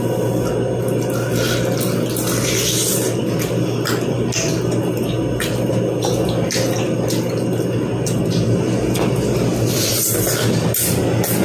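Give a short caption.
Close-miked chewing of crispy fried chicken wings.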